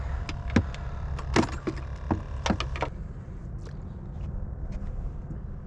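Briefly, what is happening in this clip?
A quick string of sharp knocks and clatters as fishing gear (rod, landing net, tackle bucket) is handled on a small skiff's deck, over a low steady rumble.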